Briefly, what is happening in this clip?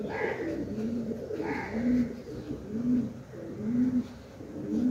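A pigeon cooing.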